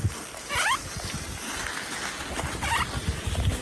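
Bike tyres crunching over a gravel track in an irregular low crackle, with two short, high, wavering squeaks, one about a second in and another near three seconds.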